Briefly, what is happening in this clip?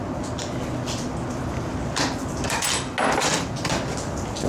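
A run of sharp metallic clicks and clinks.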